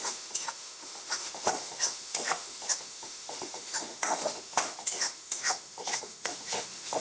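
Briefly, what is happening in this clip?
Ground onion, garlic, ginger and chilli paste sizzling in hot oil in a pan while a metal spatula stirs it and scrapes the pan.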